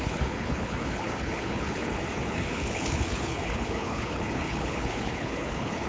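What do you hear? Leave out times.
Steady rumble of heavy vehicle engines and street traffic.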